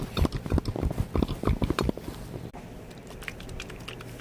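Quick, irregular crunchy clicks and taps close to the microphone, ASMR-style, thinning out after about two seconds into sparse faint ticks over a low hum.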